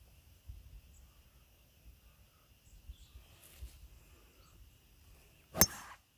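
A 5-wood striking a golf ball off the tee: one sharp crack of the clubhead on the ball about five and a half seconds in, trailing off briefly.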